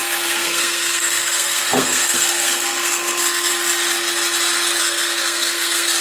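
Steady mechanical hum with one constant mid-pitched tone from the motorised dragon clock prop's machinery, broken by a single sharp knock about one and a half seconds in.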